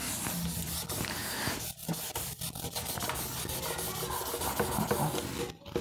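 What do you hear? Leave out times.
Whiteboard eraser rubbing across a whiteboard, wiping off marker writing in continuous back-and-forth strokes, with a few brief breaks between strokes.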